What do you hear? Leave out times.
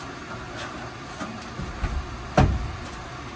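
A few sharp clicks and knocks from hands handling the plastic housing of a Ryobi cordless propane heater and taking a cardboard tag off it.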